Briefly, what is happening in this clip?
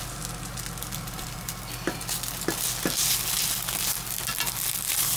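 Rolled egg omelette (tamagoyaki) sizzling and crackling in a non-stick frying pan as a plastic slotted turner pushes and presses the roll.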